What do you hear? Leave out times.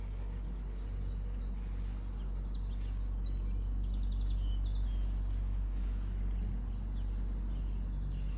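Steady low hum with birds chirping on and off throughout.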